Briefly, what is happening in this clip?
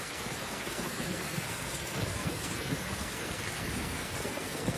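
Steady rain hissing, with rolling thunder. Low rumbles come and go in the first part.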